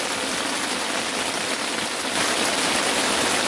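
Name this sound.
rain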